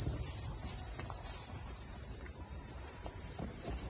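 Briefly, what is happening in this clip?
Steady, high-pitched buzzing of a summer insect chorus that runs on without a break. Now and then come soft rustles and clicks of dry leaf litter.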